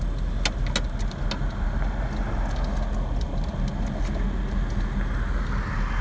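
Car driving, with steady road and tyre rumble heard from inside the cabin and a few light clicks or rattles about half a second in and again near the end.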